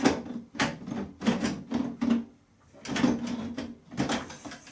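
Ninja Foodi pressure-cooker lid being fitted and twisted onto the pot: a series of plastic-on-metal scrapes, grinding and knocks as it seats and locks, with one sharp clunk near the end.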